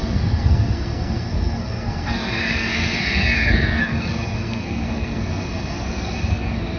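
Hankyu 1000 series electric train at a station platform, with a steady low rumble. About two seconds in, a hiss starts and a high tone rises briefly, then glides down. A steady high whine follows to the end, as the train gets ready to pull away.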